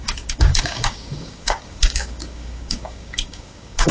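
Scattered light clicks and taps as the iron and fabric are handled on the worktable. Two slightly firmer knocks come about half a second and two seconds in.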